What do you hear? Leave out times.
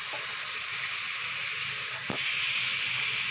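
Steady sizzling hiss from a pot on a gas stove as soaked rice is tipped into it from a steel bowl, with three metal clinks of the bowl against the pot.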